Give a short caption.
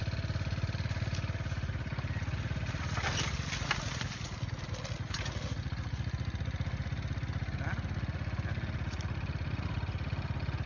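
Small motorcycle engine running steadily while riding along a rough dirt track.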